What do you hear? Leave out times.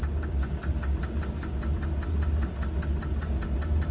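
IKA KMO 3 basic magnetic stirrer running at 300 rpm: a steady low hum with a fast, even mechanical pulse above it.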